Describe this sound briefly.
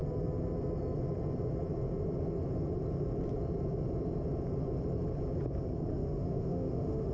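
A motor vehicle running with a loud, steady rumble.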